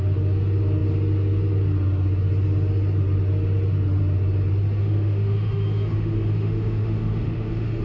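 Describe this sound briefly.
John Deere 6150R tractor engine running steadily under full load, driving a Kongskilde 1260 trailed forage harvester as it chops grass, heard from inside the tractor cab. A steady deep drone with a constant hum over it.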